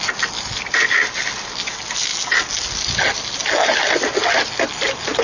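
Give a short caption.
Garden hose spray hitting a WHILL Ri mobility scooter: a steady hiss of water with crackling spatter on the seat and body, and a few louder splashing bursts along the way.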